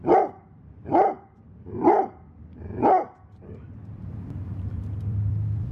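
Basset hound barking at a black racer snake it has cornered: four short barks about a second apart, then the barking stops and a low hum fills the last few seconds.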